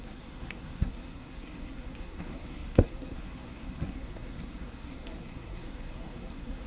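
Muffled underwater sound heard through a GoPro's sealed dive housing: a faint low rumble with a few short knocks, the sharpest about three seconds in.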